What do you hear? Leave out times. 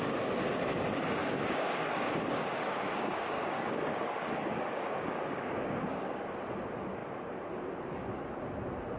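Airbus A330-300 jet airliner on final approach, flying low directly overhead.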